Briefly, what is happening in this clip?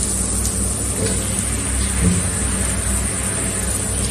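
Shower water running and splashing steadily onto the shower floor, with a few faint drips and ticks.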